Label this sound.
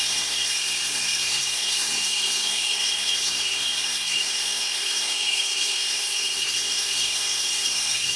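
drill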